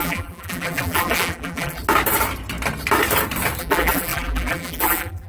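Coins being fed one after another into the coin mechanism of a coin-operated sneaker dryer to pay for a drying cycle: a sharp metallic clink with a short ring every half second to a second, stopping shortly before the end.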